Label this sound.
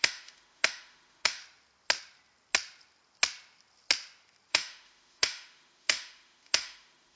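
batoning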